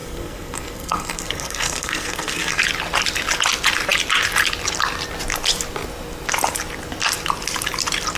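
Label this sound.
dog chewing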